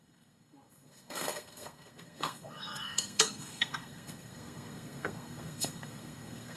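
Metal tools clinking and knocking against a car's front steering knuckle and hub, a string of sharp clinks starting about a second in, over a steady low hum.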